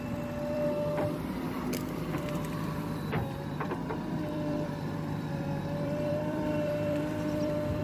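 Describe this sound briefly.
JCB 3DX Eco-Xpert backhoe loader's diesel engine running steadily under working load with a steady high whine over it, while the backhoe digs.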